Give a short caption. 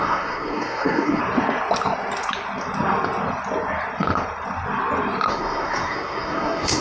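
Crisp cracking crunches of hard baked clay being bitten and chewed close to a lapel microphone.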